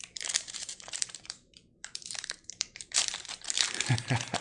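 Foil trading-card pack wrapper crinkling and crackling as it is handled and torn open by hand, in quick irregular runs with a short pause a little under two seconds in.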